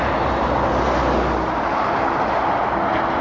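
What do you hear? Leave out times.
Steady road traffic with lorries and cars passing one after another: tyre noise and diesel engine hum, swelling a little as each heavy vehicle goes by.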